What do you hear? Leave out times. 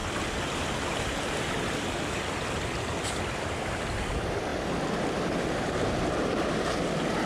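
Sea swell washing and surging steadily against a rock ledge at the water's edge, with wind buffeting the microphone.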